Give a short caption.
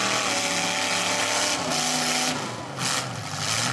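Several demolition derby cars' engines revving hard, rising and falling in pitch again and again as the cars push and ram each other, over a steady din of crowd and engine noise.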